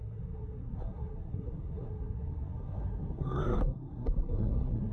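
Forehand tennis stroke played back in slow motion: under a low rumble, the racket's swish rises and the ball strike comes as a deep, drawn-out thud a little under 4 seconds in, followed by a few fainter knocks.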